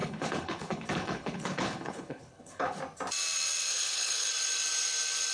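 Stainless steel pedal trash can being handled, its lid and foot mechanism clattering with rapid, irregular clicks and knocks. A little over three seconds in, an angle grinder cuts in with a steady high whine as its cut-off disc cuts through a thin steel rod.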